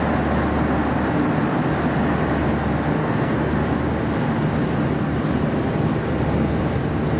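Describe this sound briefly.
Passenger train's stainless-steel coaches rolling along a station platform: a steady, unbroken rumble of wheels on rail that carries on as the last coach draws away.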